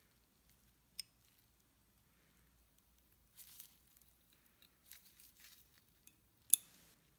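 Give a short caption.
Small metallic clicks and soft glove rustling as an engine main bearing shell is handled and pressed into its main bearing cap, lined up by its tang. There are three sharp clicks.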